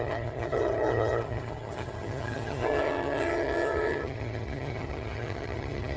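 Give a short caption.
Two CSX diesel freight locomotives pass close by with their engines running and sound the horn.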